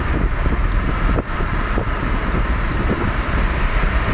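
Steady low rumble of a moving car heard inside its cabin: engine and road noise.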